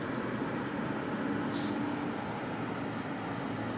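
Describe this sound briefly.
Steady road and engine noise of a moving car, heard from inside the cabin.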